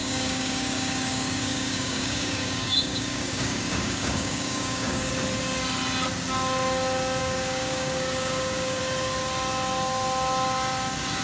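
Holz-Her Cosmec Conquest 510 CNC router running, a steady mechanical noise with several steady tones. The tones drop out briefly about six seconds in, then return.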